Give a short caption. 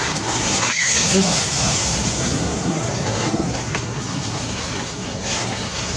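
Wind rumbling on the microphone, with faint rustling of dry leaf litter.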